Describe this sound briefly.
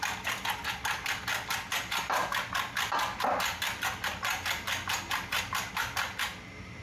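Coiled spring whisk beating eggs and milk in a bowl.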